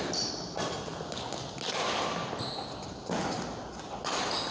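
Badminton rackets striking the shuttlecock in a rally: sharp smacks at irregular intervals, each ringing on in the echo of a large hall, the loudest about one and a half seconds in.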